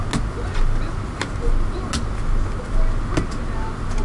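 Four sharp, irregularly spaced clicks and taps from trading cards and their packaging being handled on a table, over a low hum.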